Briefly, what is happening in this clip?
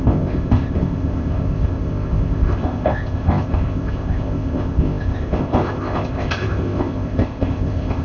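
Cabin running noise of a JR West 113 series electric train pulling out of a station: a steady rumble with scattered wheel clicks and knocks.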